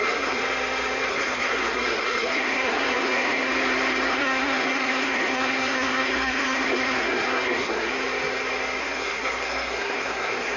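Personal blender running steadily, blending a thick piri piri pepper sauce, with a constant motor hum under the churning.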